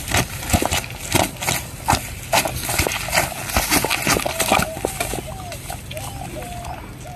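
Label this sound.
grass rustling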